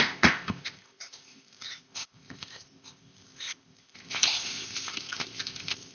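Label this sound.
mixing bowl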